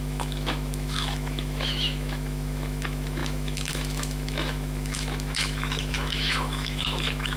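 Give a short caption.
Close-miked eating of fried chicken: crunching and chewing of the crispy coating, with repeated sharp clicks and wet mouth smacks as the meat is bitten and pulled off the bone. A steady low hum sits underneath.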